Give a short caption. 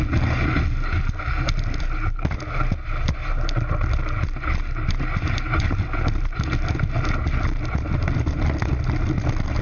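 Snowboard sliding over packed snow, heard through a camera mounted on the board: a steady, loud low rumble with scraping and small irregular knocks from the base and edges.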